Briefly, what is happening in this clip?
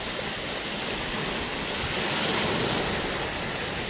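Small sea waves breaking and washing up a pebble and rock shore.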